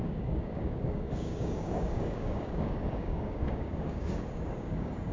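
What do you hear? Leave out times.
Electric local train running at speed, with a loud rumble and rush of wheels and air.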